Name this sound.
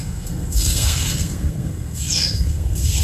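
rooster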